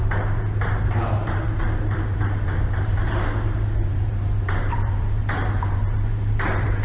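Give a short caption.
Table tennis rally.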